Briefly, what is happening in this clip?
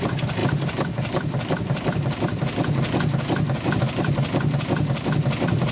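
Steam launch's vertical steam engine running with a fast, even beat.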